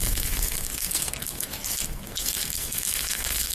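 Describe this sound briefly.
Fingernails scratching and rubbing a round braided straw mat held close to the microphones.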